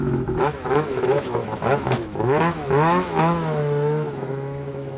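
Snowmobile engine revved in a series of quick blips, its pitch swooping up and down, then held at a steady pitch as the sled is ridden off a pickup truck's bed, with a few clattering knocks.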